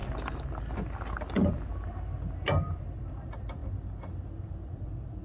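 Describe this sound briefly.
Handling knocks and clicks from a camper cradle's steel bracket post and its locking pin being fitted.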